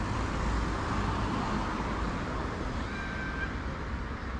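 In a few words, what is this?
road traffic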